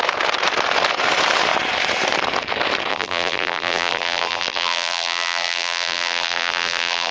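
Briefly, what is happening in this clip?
A 1979 Arctic Cat El Tigre snowmobile's two-stroke engine is run hard at high revs, making a dense, crackling rasp over rushing wind and snow.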